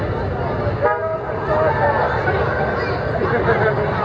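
A short horn toot about a second in, over the chatter of a street crowd.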